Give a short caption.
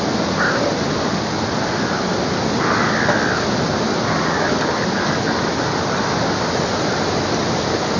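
Steady hiss of lamb liver and fat-tail kebabs sizzling over charcoal, with melted fat dripping onto the hot coals.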